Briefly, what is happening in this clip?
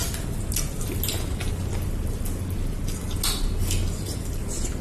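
Close-miked eating sounds: wet chewing and lip smacks, with fingers picking food off plates.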